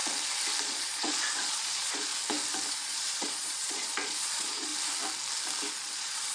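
Chopped onions sizzling in hot oil in a metal kadai, with a metal spoon scraping and clicking against the pan as they are stirred.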